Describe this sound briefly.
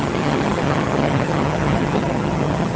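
Sea surf washing over a rocky shoreline.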